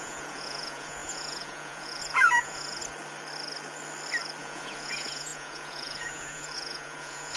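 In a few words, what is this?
wildlife ambience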